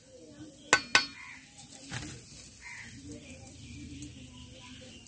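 A metal spatula clinks twice, quickly, against an iron kadai a little over half a second in, over faint sizzling of whole spices frying in mustard oil.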